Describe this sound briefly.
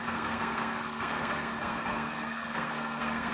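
Diesel engine of a four-axle Renault tipper truck running steadily with its dump body raised, a steady hum over the engine noise.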